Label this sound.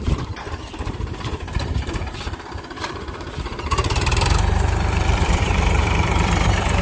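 tractor engine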